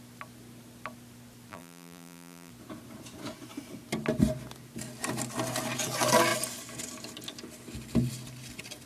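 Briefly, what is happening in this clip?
Rustling, scraping and sharp clicks of handling in and against a glass terrarium, in two spells.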